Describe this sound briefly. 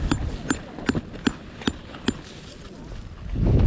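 Tent pegs being hammered into the ground: a quick run of five sharp, evenly spaced strikes.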